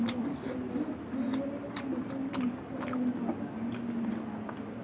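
Close-up chewing of pork and rice: wet mouth clicks and smacks repeating irregularly, with a faint low hum underneath.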